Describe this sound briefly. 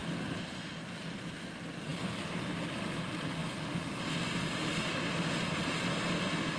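A large modern combine harvester harvesting corn: the steady, loud running of its engine and threshing machinery.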